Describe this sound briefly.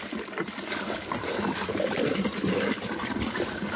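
Water sloshing and splashing in a plastic tub as a rottweiler moves about in it.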